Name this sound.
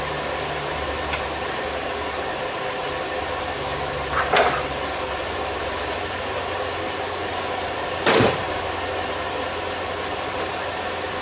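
hand tools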